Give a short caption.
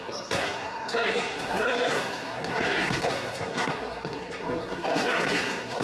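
Boxing gloves hitting a heavy leather punching bag, sharp thuds coming in fast combinations of several punches with short pauses between them.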